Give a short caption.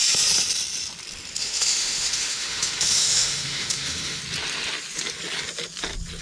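Garden hose spraying water gently onto seedlings in small cups.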